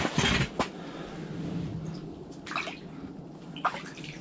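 A hand splashing and sloshing in the slush-filled hole in the ice: a quick cluster of splashes in the first second, then a couple of softer sloshes later on.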